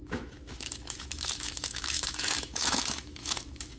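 A foil trading card pack wrapper being torn open and crinkled: a run of crackling that starts about half a second in, is loudest near three seconds and dies away before the end.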